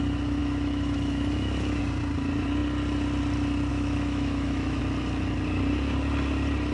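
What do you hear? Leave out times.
ATV engines running steadily while the quads ride along a rough trail, a constant droning hum that holds one pitch, with a few brief rushes of hiss now and then.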